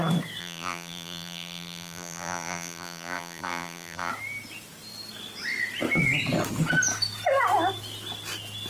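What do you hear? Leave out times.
A German Shepherd and a Dobermann puppy vocalising in rough play, in short outbursts.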